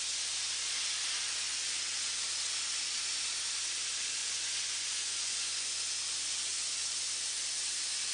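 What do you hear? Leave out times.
Abrasive media blasting nozzle stripping paint from a car body panel: a steady, loud hiss of compressed air and grit.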